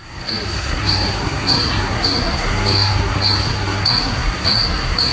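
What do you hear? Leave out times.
A small animal chirping outdoors.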